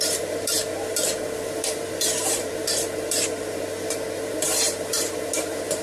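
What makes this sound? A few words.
wok stirring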